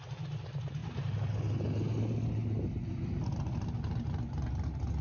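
Loud exhaust of a lowered classic car pulling away from a crosswalk and driving past close by. Its low engine note swells over the first second, then holds loud as it passes.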